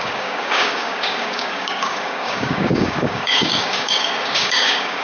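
Cutlery clinking against dishes during a meal: a couple of sharp clinks near the start, then several more from about three seconds in.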